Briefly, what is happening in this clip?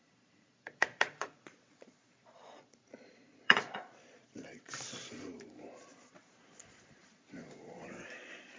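Kitchenware being handled.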